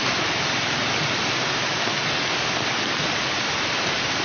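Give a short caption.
Heavy rain falling steadily.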